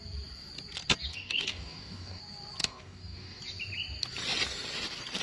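Steady high-pitched drone of insects such as crickets, with a couple of short bird-like chirps and a few sharp clicks, the loudest about a second in.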